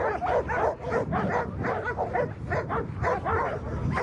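Pit bull-type dog barking rapidly and without pause, about four barks a second, as it lunges and strains against its leash.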